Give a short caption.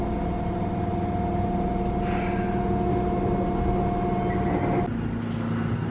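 Inside a Fukuoka City Subway car on the Kūkō Line: a steady hum of the train's equipment with several held tones.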